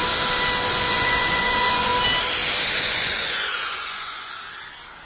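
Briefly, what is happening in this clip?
A hand-held power carving tool with a gouge blade runs with a steady whine over hiss.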